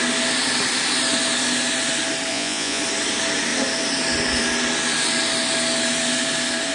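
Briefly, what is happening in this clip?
Shark upright vacuum cleaner running steadily while it is pushed over a shag rug: a constant motor whine over airflow noise.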